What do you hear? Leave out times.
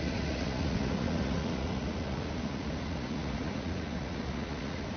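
Rough surf breaking against coastal rocks.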